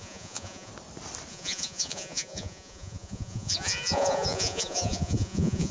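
Domestic tomcat meowing once, a bending call of about half a second, about three and a half seconds in, meowing to be let out. Sharp clicks and low knocks sound around it.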